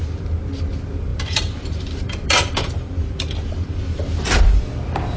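Low steady hum of a quiet room, broken by a handful of light clicks and knocks. The loudest come about two and a half seconds in and about four and a half seconds in, the second with a dull thump.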